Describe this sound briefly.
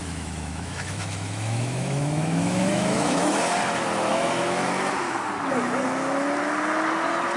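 Car engines revving and accelerating one after another, their pitch climbing and falling again and again.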